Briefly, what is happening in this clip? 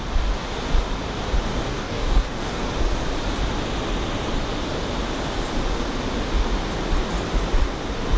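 Wind buffeting the microphone in irregular gusts over a steady rushing hiss.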